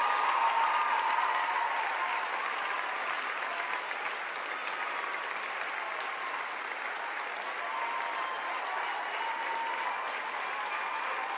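Large concert audience applauding, loudest at the start and easing a little.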